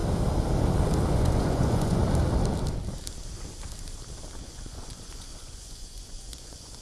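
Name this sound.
campfire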